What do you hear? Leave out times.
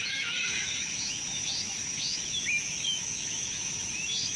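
Many small birds chirping and calling over a steady, high-pitched insect drone.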